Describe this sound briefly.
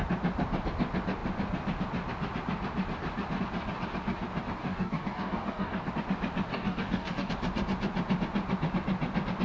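Steam locomotive working hard at the head of a passenger train.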